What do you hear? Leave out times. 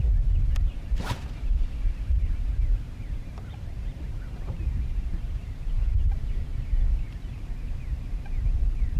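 Birds calling and chirping in a dawn chorus over a low rumble of wind on the microphone.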